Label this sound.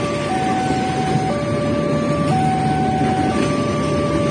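level crossing alarm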